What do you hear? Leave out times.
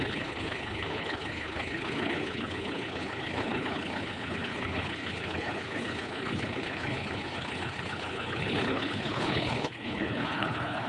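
Fiat tractor's diesel engine running steadily under way, heard from the driver's seat.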